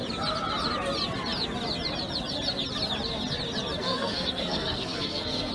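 A large crowd of baby chicks peeping constantly: many short, high, falling cheeps overlapping in a continuous chorus.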